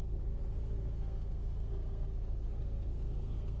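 A BMW's engine idling, a steady low hum heard from inside the cabin.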